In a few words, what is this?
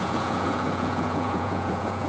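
steam train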